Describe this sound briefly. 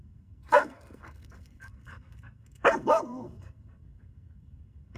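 A dog giving play barks at a cat, trying to get it to run and play.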